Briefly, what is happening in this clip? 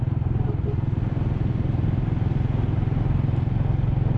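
Small motor scooter engine running steadily while being ridden, heard close up from the rider's helmet.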